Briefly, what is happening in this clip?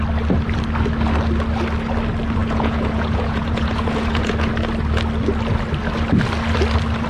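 Kayak under way on an electric motor: water splashing and washing along the hull, over a steady low motor hum.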